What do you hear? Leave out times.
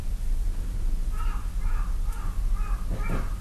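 Oiled hands rubbing and kneading a big toe close to binaural microphones: soft skin-on-skin rubbing and handling noise over a low rumble, with a few soft thuds.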